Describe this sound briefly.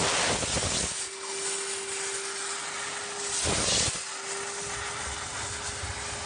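Vacuum cleaner motor running with a steady whine and suction rush.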